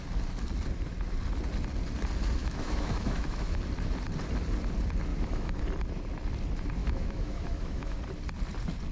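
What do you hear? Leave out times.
Wind rushing over the microphone of a camera riding along on an electric mountain bike on a muddy trail, mixed with tyre rumble and a few rattling knocks from the bike.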